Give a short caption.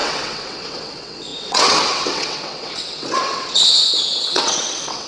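Badminton rackets striking a shuttlecock in a rally.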